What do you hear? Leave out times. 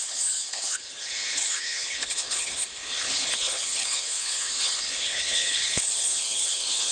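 Cordless angle grinder with a sanding disc running against pallet wood, its motor whine over the rasp of the disc sanding the points of the pickets.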